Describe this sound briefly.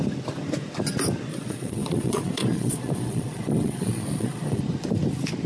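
Workshop handling sounds: a wooden block and hand tools picked up and set down on a wooden workbench, giving scattered knocks and light clinks.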